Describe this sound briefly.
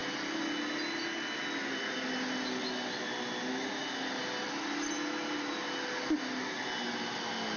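Upright vacuum cleaner running steadily on carpet.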